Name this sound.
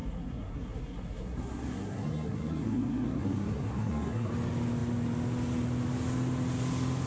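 jet ski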